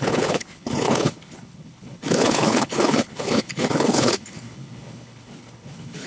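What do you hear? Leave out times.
A long flat blade sawing and slicing through a cork stopper.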